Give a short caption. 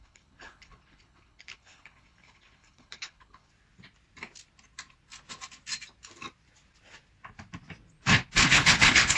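Time-lapsed work on a car's front suspension: scattered light clicks of tools.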